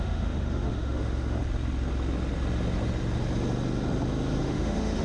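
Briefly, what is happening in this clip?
Triumph Scrambler 1200 XE's 1200 cc parallel-twin engine running under way, its pitch climbing and dropping back several times as the bike accelerates.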